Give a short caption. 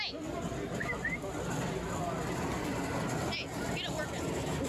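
Indistinct voices over a steady low rumble.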